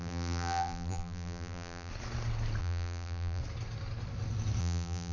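1992 Toyota Pickup 4x4's engine running at idle, a steady low rumble, with a brief click about half a second in.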